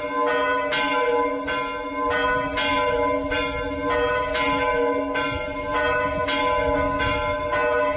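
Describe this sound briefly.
Full peal of church bells (plenum) calling to morning Mass.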